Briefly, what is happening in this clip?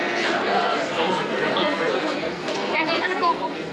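Indistinct chatter: several people talking over one another, with no clear words.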